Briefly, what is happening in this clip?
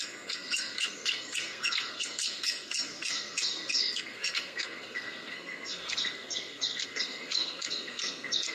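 Great spotted woodpecker nestling calling from its nest hole.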